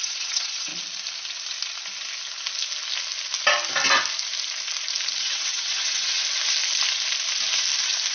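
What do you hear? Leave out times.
Sliced onions and green chillies sizzling as they go into hot coconut oil in a wok.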